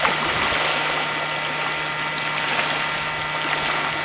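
Sea water washing steadily against a rocky shore, with a steady low hum underneath and a few faint ticks.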